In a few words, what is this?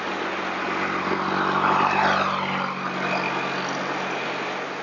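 scooter engine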